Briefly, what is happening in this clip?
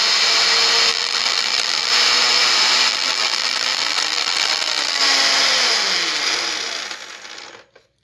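Vintage Walita blender motor driving its small grinder jar, grinding hard toasted bread into breadcrumbs.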